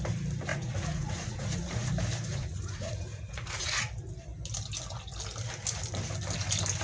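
Wire whisk scraping and clicking through thick wheat-flour batter in a plastic bowl, with water poured in from a plastic jug in the second half to loosen the batter.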